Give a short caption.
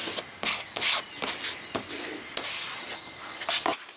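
Plastic epoxy spreader scraping and smearing wet epoxy across bare plywood, a run of quick scrapes and light clicks with a wet hiss, as the transom pieces are wetted out with epoxy.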